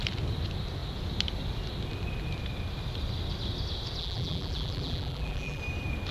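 Woodland ambience: birds calling with three short, thin, held whistled notes and a few high chirps, over a high insect-like hiss and a steady low rumble of noise on the microphone, with a few faint clicks.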